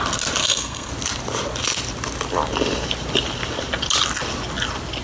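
Close-up crunching of a deep-fried shrimp egg roll being bitten and chewed: a series of sharp, crackly crunches of the fried wrapper, irregularly spaced, with the loudest about four seconds in.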